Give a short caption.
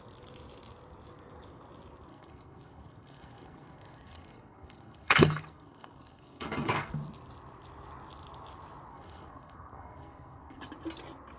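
Water poured from a plastic jug, splashing onto the ashes of a clay hearth, over a steady low background hiss.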